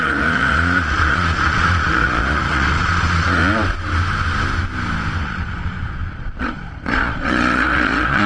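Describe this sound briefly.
A Yamaha YZ250F's four-stroke single-cylinder engine being ridden hard on a motocross track, heard from the rider's helmet. Its pitch rises and falls again and again as the throttle is opened and closed.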